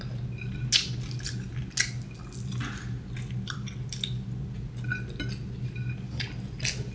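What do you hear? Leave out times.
Close-up chewing and mouth sounds of someone eating fried eggplant and meat: wet smacks, soft crunches and scattered clicks, over a steady low hum.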